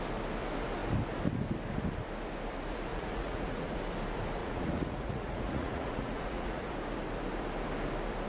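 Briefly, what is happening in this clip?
Steady rush of wind over choppy open sea.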